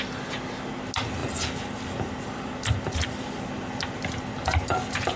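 Hands pressing and turning thin pork slices in a dry coating inside a stainless steel bowl, making scattered soft taps and light knocks against the metal. A steady low hum runs underneath.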